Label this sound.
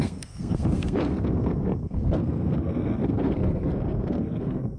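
wind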